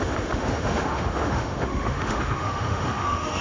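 Steel roller coaster train running along its track: a steady rumble of wheels with continual clattering, and a faint high whine in the second half.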